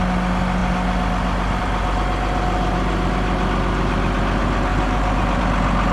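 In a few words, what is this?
tractor engine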